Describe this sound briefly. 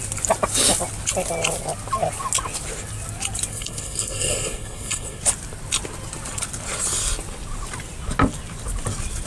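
Chickens clucking in the background, with scattered sharp clicks and smacks from someone eating rice by hand.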